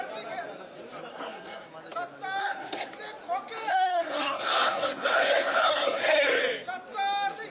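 A group of men chanting protest slogans together, shouted lines demanding a minister's resignation; the chanting grows louder and fuller from about halfway through.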